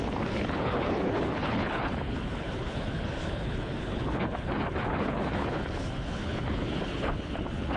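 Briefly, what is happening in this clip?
Wind rushing over the microphone of a moving motorbike, mixed with road and traffic noise.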